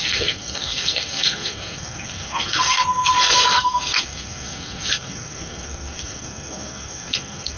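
Steady high-pitched drone of insects in tropical forest, with a few sharp clicks scattered through it and a brief one-pitch note lasting about a second, a little after two and a half seconds in.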